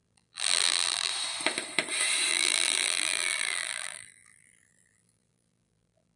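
Hive RTA rebuildable tank atomizer being drawn on hard with its airflow fully open: a steady hiss of air rushing through the tank for about four seconds, with two sharp clicks about one and a half seconds in.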